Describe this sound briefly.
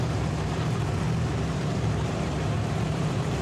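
Drag race car engines idling at the starting line: a steady, loud, low-pitched running with no revving.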